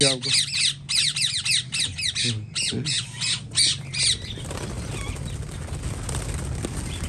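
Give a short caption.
Birds in an aviary.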